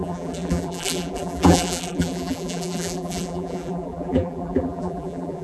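Light clicks and taps of kitchen utensils as cookies on a wire cooling rack are glazed, with one sharper knock just under one and a half seconds in, over a faint steady hum.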